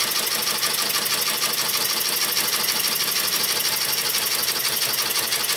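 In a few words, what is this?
steam engine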